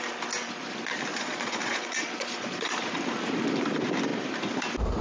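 A few light, separate metal clicks and taps, about a second apart, from a hand tool working the screws out of a metal chimney cap.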